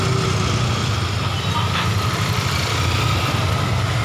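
Small motorcycle engines running at low speed, a steady low rumble close to the microphone.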